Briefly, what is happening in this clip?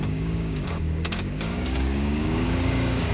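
Side-by-side UTV engine running under load on a rough trail, with a heavy low rumble.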